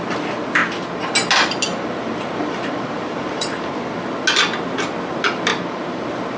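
Scattered metallic clicks and clinks of an Allen key on the steel screws and bracket of a DRO head mount as it is adjusted and tightened, the loudest about one and a half seconds in and again near the middle. A steady low room hum underneath.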